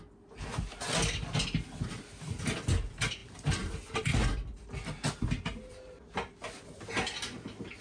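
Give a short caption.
Irregular clunks, knocks and clatters from a Grohe steel wall-hung toilet frame being handled and adjusted for height. Several sharp knocks stand out.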